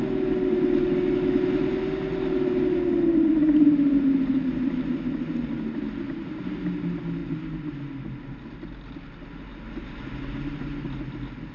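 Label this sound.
electric motor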